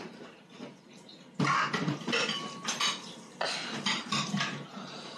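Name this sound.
tableware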